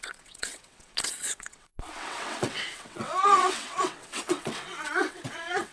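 A few faint clicks and handling knocks, then from about halfway a girl's wordless voice, wavering cries that rise and fall in pitch.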